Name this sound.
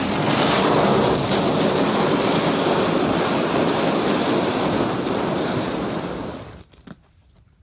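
plywood scraping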